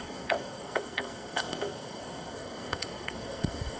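A just-landed trout flapping on the line against the stone paving: about ten irregular sharp slaps and clicks, in a cluster over the first two seconds and another near the end, the last with a dull thud.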